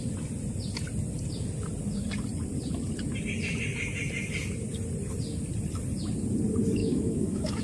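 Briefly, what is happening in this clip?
Birds calling.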